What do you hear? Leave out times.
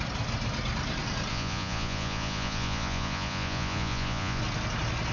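Vintage car engine idling steadily just after starting, with a strong low, even rumble.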